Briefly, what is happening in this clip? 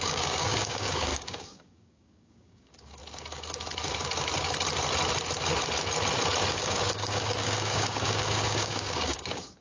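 Sewing machine running in three long runs of fast, even stitching with a low motor hum underneath.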